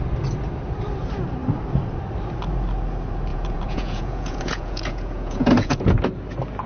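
Car engine idling, heard from inside the cabin as a steady low hum with scattered small clicks. About five and a half seconds in there is a louder cluster of knocks and clunks as the automatic gear selector is moved.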